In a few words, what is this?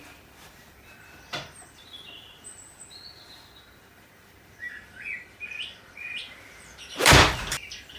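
golf club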